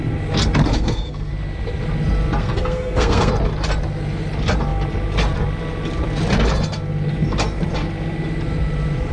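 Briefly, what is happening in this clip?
Takeuchi TB125 mini excavator's diesel engine running under load, with a whine from the hydraulics that changes pitch as the arm carries a log in its bucket and thumb.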